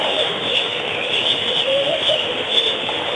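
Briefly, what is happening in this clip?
A busy chorus of many birds calling at once, high chirps layered over lower repeated calls, going on steadily.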